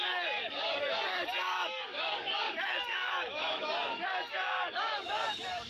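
A crowd of protesters shouting slogans together, loud, with many voices overlapping.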